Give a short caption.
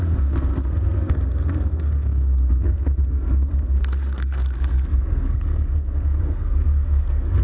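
Racing hydroplane's engine running flat out at a steady pitch, heard from on board.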